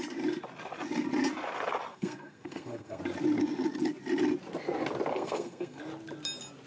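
Serrated hand saw cutting through a tied bundle of rolled paper fuse tubes on a stone slab, in quick back-and-forth strokes that come in runs of a second or two with short pauses.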